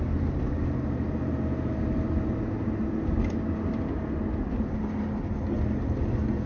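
Inside the cabin of a 2004 Chevy Tahoe under throttle, the front differential whines, a steady hum heard over the engine and road noise. The driver takes it for a worn ring and pinion gear and bearing.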